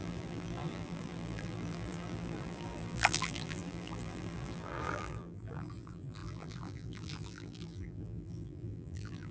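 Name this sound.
water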